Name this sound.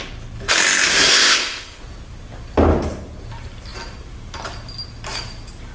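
power drill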